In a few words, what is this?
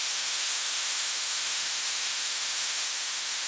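frying chicken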